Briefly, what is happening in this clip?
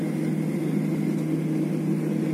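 Airliner engines heard from inside the passenger cabin during taxi after landing: a steady hum with a faint high whine, unchanging in level.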